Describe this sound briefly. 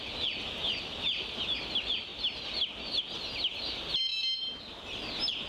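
A large flock of day-old chicks peeping.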